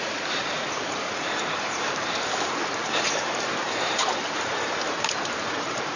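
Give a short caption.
Steady rush of a rocky stream's flowing water, with a few short sharp ticks.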